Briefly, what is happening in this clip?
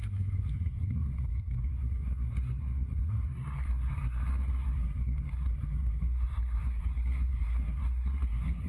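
Nissan 200SX engine heard from inside the cabin, running hard through a drift with the revs rising and falling repeatedly.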